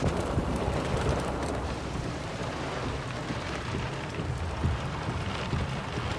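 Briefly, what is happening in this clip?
Heavy rain falling steadily, a constant hiss, heard through a car's open window.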